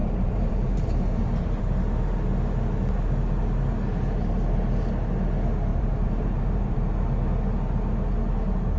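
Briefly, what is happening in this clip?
Steady low rumble of a passenger train running along the track, heard from inside the carriage.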